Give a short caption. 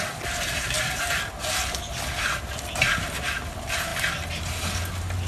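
Hand mixing chopped okra in a clay pot: irregular soft rustling and squishing as the pieces are tossed.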